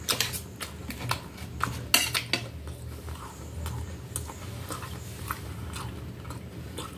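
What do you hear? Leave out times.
Close-up eating sounds: chewing, with a fork and knife clinking and scraping on a metal plate. The clinks come irregularly, the sharpest ones about a third and about half way through.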